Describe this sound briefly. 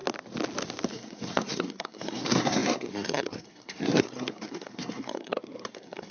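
Rain falling.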